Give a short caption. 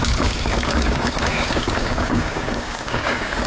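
Polygon mountain bike riding over dirt singletrack.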